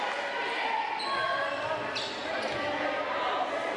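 Volleyball rally in an echoing gym: the ball being bumped and hit, with a sharp hit about two seconds in, over players and spectators calling out throughout.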